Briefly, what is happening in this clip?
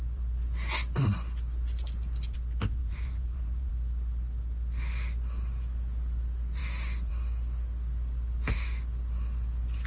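Hand tools and small kit parts handled on a work mat: a few scattered clicks and knocks.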